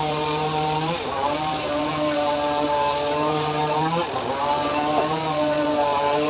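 Homemade engine-driven circular saw bench (srekel) running while it rips a teak log. Its steady machine note sags in pitch and recovers twice.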